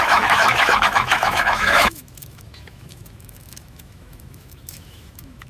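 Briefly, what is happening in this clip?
Thick batter being stirred in a bowl.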